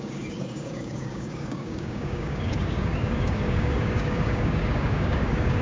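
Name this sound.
boat engine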